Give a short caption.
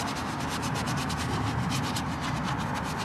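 Bristle detailing brush scrubbing wet plastic and rubber footwell pedals and door-sill trim.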